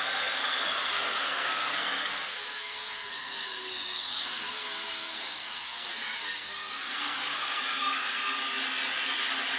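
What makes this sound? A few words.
angle grinder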